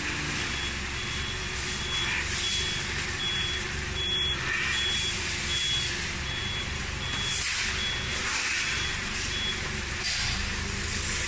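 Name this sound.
forklift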